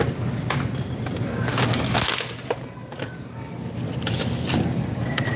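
Scattered clicks and knocks of packaged candy and plastic items being handled on a metal store shelf, over a steady low background hum, with a louder clatter about one and a half seconds in.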